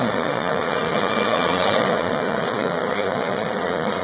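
Tibetan terrier pawing and digging at a blanket on carpet: soft fabric rustling and faint claw scratches over a steady background hiss.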